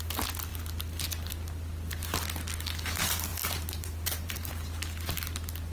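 Plastic clear file folders being handled and flipped, giving irregular crinkling and crackling with sharper clicks near the start and around the middle. A steady low hum runs underneath.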